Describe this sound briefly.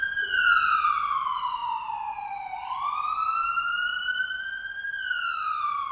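Emergency-vehicle wail siren.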